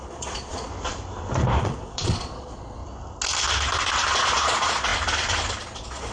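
Aerosol can of spray primer being handled: a few clicks and two sharp knocks, then a sudden loud hissing rattle for about two and a half seconds that fades away.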